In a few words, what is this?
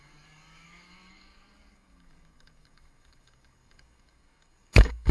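go-kart engine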